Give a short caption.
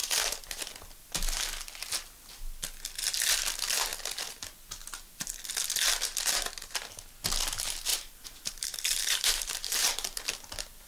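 Foil trading-card pack wrappers crinkling and tearing as they are ripped open by hand, again and again, with the cards inside being handled.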